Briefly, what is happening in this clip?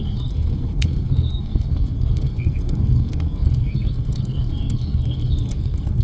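Wood campfire crackling and popping over a low, steady rumble of flames.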